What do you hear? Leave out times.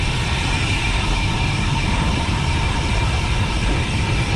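Steady noise of a road bicycle ride: tyres rolling on the road and wind on the microphone.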